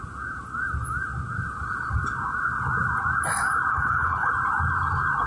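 Emergency vehicle siren wailing in a fast yelp, its pitch sweeping up and down several times a second.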